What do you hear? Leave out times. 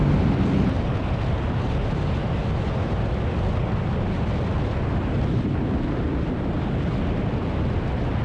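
Steady rushing wind on an action camera's microphone from riding a motorcycle at speed on an open road, with no engine note standing out.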